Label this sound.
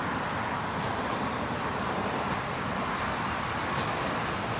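steam train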